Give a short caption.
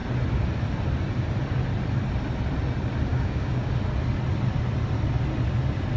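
Steady flight-deck noise of an Airbus A319 in flight on approach: an unbroken rush of air with a low hum underneath.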